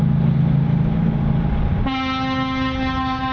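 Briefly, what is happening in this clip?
Diesel engines of lorry tractor units pulling away and driving past.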